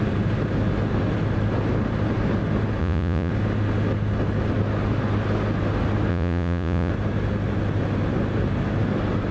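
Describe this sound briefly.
Bajaj Pulsar N160's single-cylinder engine running at a steady highway cruise, an even hum that holds without revving up or down, heard from the rider's position.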